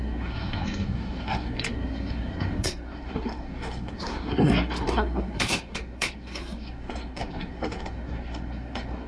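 Metal links of a Terra Grip tyre traction chain clinking and clicking as the chain is worked and hooked by hand, with a few sharper clanks about five and a half seconds in, over a faint steady hum.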